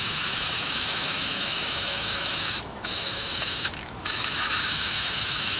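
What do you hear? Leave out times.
Aerosol can of Permatex Heavy Duty Headliner Adhesive spraying with a steady hiss as a coat of glue goes onto a headliner board.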